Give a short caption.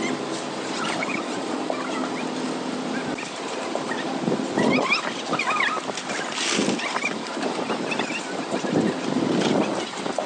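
Wet concrete being spread by hand, with shovels and rakes scraping and slopping through it, against scattered knocks.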